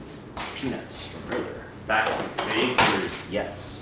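A sheet pan of peanuts set down on a stone countertop, with one sharp clatter about three seconds in, amid short bits of voices.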